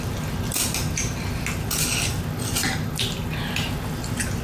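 Metal chopsticks and a spoon clicking lightly against a ceramic bowl as noodles are stirred and lifted, about nine scattered clicks.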